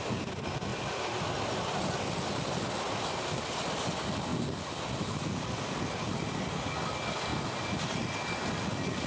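Sydney single-deck electric train running past close by at speed: a loud, steady rumble of wheels on rail that cuts in just after the start, with a faint high whine joining about halfway through.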